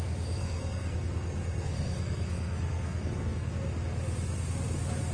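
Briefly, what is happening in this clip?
Class 68 diesel-electric locomotive with a Caterpillar V16 engine, running with a steady low drone as it moves slowly along the platform and away.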